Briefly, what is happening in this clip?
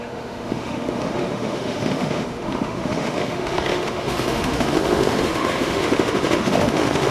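KitchenAid electric hand mixer running with its beaters churning through stiff gingerbread cookie dough. The motor is under heavy load from the dough.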